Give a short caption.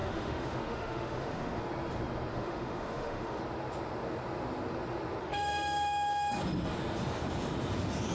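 Kobe Port Liner rubber-tyred people-mover car running along its guideway, heard from inside at the front.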